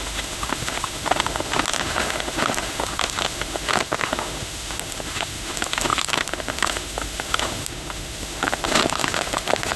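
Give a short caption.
Plastic jerky bag crinkling in irregular bursts as a hand digs into it, over the light pops of a small wood campfire.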